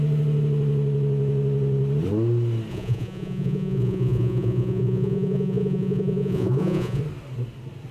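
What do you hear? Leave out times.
Nissan 350Z's V6 on its stock exhaust and stock midpipe, heard at the tailpipe.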